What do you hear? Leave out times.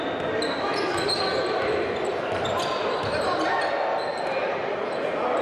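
Live basketball game sounds in a gym: a ball dribbling on the hardwood court, short high sneaker squeaks, and indistinct voices of players, coaches and spectators.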